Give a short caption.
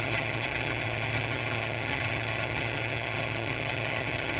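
Big yellow mixer running steadily, a constant motor hum with a steady higher whine and no change in speed.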